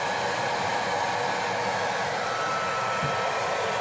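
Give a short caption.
Hair dryer blowing steadily, a constant rush of air with a faint whine, aimed into a freezer to melt the built-up frost and ice.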